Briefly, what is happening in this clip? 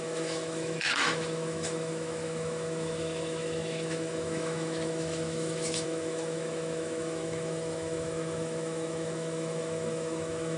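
Steady electrical hum made of a few evenly spaced tones.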